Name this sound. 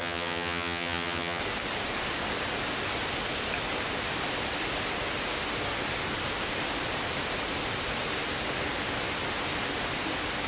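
hand tool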